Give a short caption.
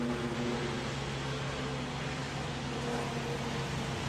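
A car engine idling steadily at an even speed.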